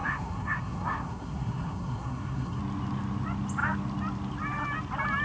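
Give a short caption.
Pack of beagles baying on a rabbit's track.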